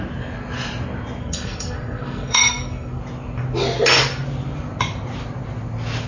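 A metal fork clinking against a glass mixing bowl: one sharp ringing clink about two and a half seconds in, a duller knock a little over a second later, and a faint tick soon after.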